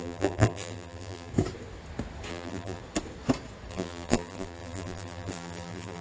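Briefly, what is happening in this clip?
Handling noise from a cut sheet being pushed and shifted into place against the underside of a pickup's front wheel well, with scattered sharp knocks and taps as it strikes the metal.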